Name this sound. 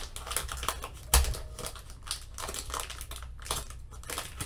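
foil wrapper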